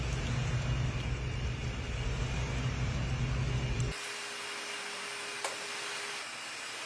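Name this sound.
machine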